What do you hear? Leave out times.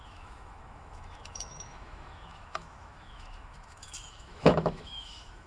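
Hand work on lawnmower transmission parts and tools.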